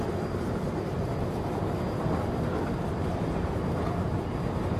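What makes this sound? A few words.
steam train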